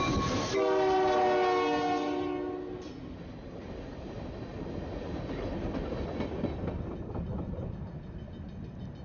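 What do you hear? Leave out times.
Union Pacific freight locomotives passing with the air horn sounding.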